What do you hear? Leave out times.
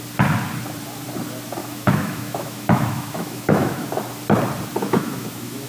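Basketball bouncing on an indoor court floor.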